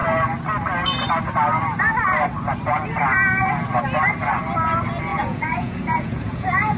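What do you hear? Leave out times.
Outdoor street-market background: a steady low rumble.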